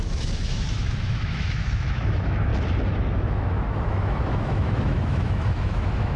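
Nuclear bomb explosion: a loud, continuous low rumble from the blast, with a hissing upper edge that fades over the first few seconds.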